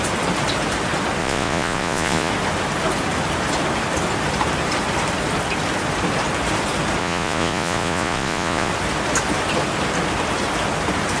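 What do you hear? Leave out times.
Steady rain falling, with scattered single drop ticks.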